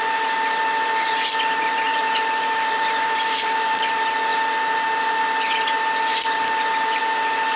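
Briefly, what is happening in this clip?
A steady high-pitched whine held at one pitch.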